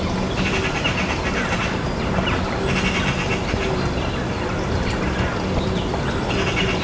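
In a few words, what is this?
ambience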